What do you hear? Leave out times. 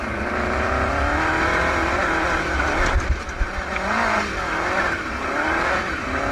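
Dune buggy engine revving up and down over and over as the buggy is driven across rough ground.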